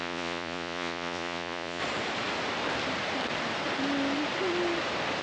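Steady hiss of rushing water. About three and a half seconds in, a person starts humming a few low notes that step up and down.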